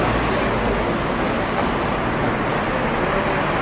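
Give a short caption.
Busy street ambience: people's voices mixed with road traffic.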